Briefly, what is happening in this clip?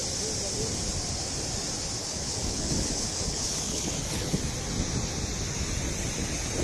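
Floodwater of the overflowing Tapi river rushing and churning over a weir in a steady wash of water noise, with wind buffeting the microphone in low gusts.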